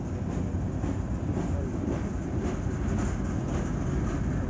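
Freight cars of a CN freight train rolling past: a steady rumble of steel wheels on rail, with light repeated clicks over the rail joints in the middle.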